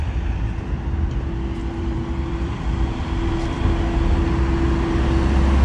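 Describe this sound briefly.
Street traffic noise.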